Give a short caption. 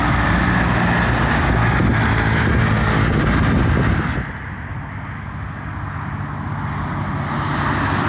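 Heavy diesel trucks, concrete mixer trucks among them, passing close on a highway, their engines running over steady tyre and road noise.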